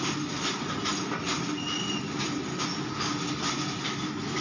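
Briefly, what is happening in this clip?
Indian Railways freight wagons rolling past: a steady, loud rumble of steel wheels on the rails, with repeated clacks and a few short, high-pitched wheel squeals.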